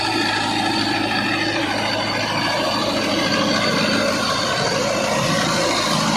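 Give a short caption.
Mahindra Novo 605 4×4 tractor's diesel engine running steadily under load as it pulls a Jagatjit super seeder through rice stubble, with the seeder's rotor working the soil.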